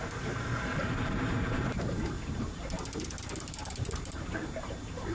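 Fishing reel clicking in rapid runs, densest about three to four seconds in, while a hooked bull redfish is fought on rod and reel.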